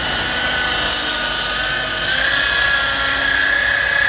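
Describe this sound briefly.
Handheld electric rotary car polisher running steadily while its pad is pressed against a car door panel. Its motor gives a steady high whine whose pitch shifts slightly up and down.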